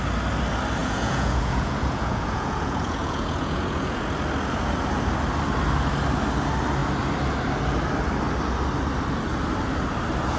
Soundscapes > Urban
ROUNDABOUT ALMASSORA SPAIN
This audio contains sounds that were recorded at a roundabout containing different kinds of vehicles in a small town in Spain called Almassora.
ROAD, AFTERNOON, MOTOCYCLES, TRAFFIC, CAR